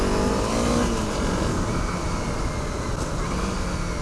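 Honda CRF dual-sport motorcycle engine running while being ridden, the revs easing off in the first second and then holding steady.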